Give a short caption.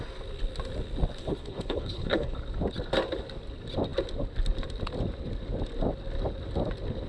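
Cyclocross bike ridden fast over a bumpy dirt track: wind buffeting the microphone and the rumble of the tyres, with many short clicks and knocks from the bike rattling over the bumps.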